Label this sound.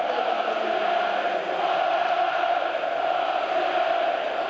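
crowd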